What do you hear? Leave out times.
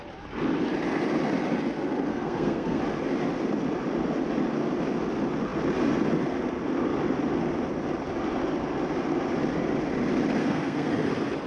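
Wind buffeting the microphone and snow hissing under the rider during a downhill run on a groomed slope.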